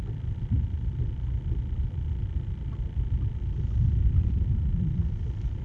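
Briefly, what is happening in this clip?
Wind buffeting the microphone: an uneven low rumble, with a faint steady high hum.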